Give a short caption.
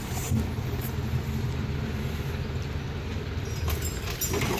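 An engine running steadily under loud scraping and clanking of heavy sheet metal as a Saurer Berna truck cab is torn off its chassis and topples over, with a few sharp metal knocks later on.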